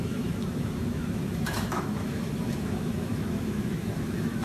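Metal spatula and ladle scraping and clanking in a steel wok while stir-frying noodles: a quick pair of strokes about two seconds in and another near the end. Underneath is a steady low roar from the wok's gas burner.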